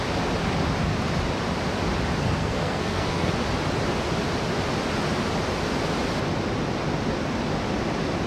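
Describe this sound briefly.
Large ocean surf breaking, heard as a steady, even rushing noise with no single crash standing out.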